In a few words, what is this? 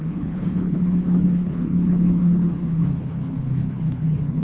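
engine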